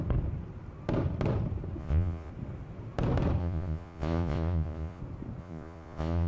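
Aerial firework shells bursting in a display: about ten sharp bangs over eight seconds, several coming in quick pairs, each trailing off in a low rumble.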